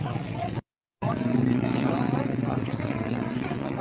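Onlookers' voices talking, cut by a sudden half-second dropout about a second in; after it a vehicle engine runs steadily close by under the voices.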